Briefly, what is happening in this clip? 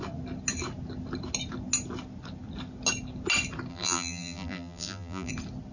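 Close-mic chewing of crisp shredded unripe mango.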